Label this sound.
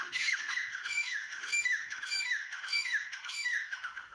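francolin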